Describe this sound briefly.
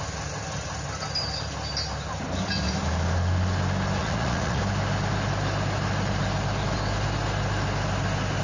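Alishan Forest Railway DL-40 diesel locomotive's engine running.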